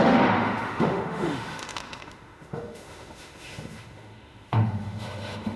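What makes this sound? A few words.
pouring peanuts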